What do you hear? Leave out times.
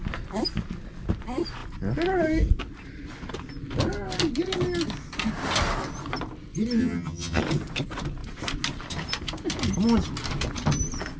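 Beagles whining and yelping in short rising-and-falling calls while they are handled and loaded into a plastic dog crate, with knocks and rattles from the crate and truck bed.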